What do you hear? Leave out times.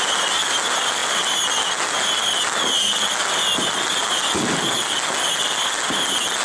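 Strings of firecrackers going off in a continuous dense crackle.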